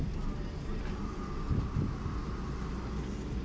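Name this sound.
car engine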